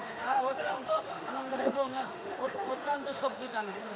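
A crowd of men chattering at once, many overlapping voices with no single speaker standing out.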